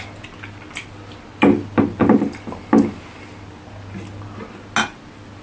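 Eating at the table: a metal fork knocking and tapping on a ceramic plate, four quick knocks in a cluster about one and a half seconds in, then one sharp click near the end.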